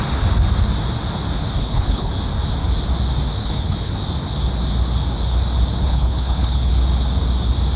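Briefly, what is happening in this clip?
Crickets chirring in a steady, unbroken high trill, faint, with a low rumble underneath.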